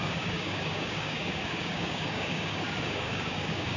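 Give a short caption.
Steady din of a crowded broiler house: thousands of broiler chickens chirping and clucking together, with ventilation fans running underneath.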